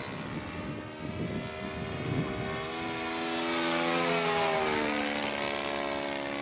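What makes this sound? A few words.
model airplane engine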